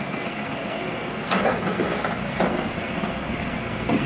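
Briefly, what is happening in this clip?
John Deere backhoe engine running steadily at idle.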